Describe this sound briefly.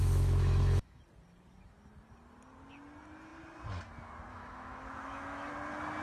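Porsche Panamera fitted with an aftermarket valved cat-back exhaust and catless downpipes.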